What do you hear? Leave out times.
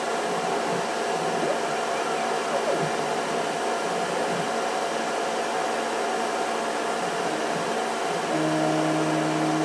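Denford Orac CNC lathe running a program with no cut being taken: the spindle motor runs with a steady whir throughout.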